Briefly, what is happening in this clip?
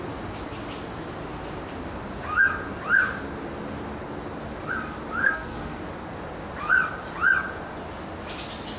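Mangrove pitta calling.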